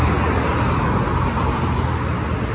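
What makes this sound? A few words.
road traffic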